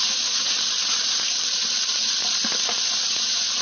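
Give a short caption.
Chicken wings sizzling on a hot barbecue grill grate. It is a steady high hiss with small pops and crackles scattered through it.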